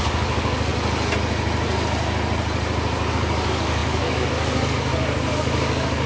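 A small engine running at a steady speed, with a fast, even throb.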